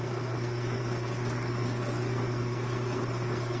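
Early-1950s Logan 10x24 metal lathe running steadily under its electric motor with the automatic carriage feed engaged: an even hum, with the gears nice and quiet.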